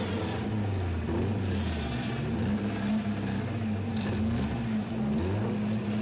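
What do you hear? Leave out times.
A 4x4 engine idling steadily.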